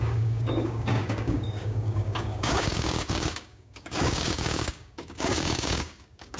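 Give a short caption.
Impact wrench tightening a car's wheel lug nuts in short bursts.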